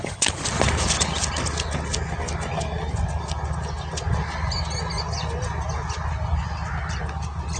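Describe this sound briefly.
Running footsteps on a dirt road, a string of sharp irregular steps growing louder as the runner nears.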